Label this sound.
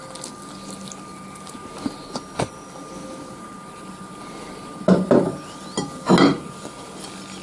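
stick blender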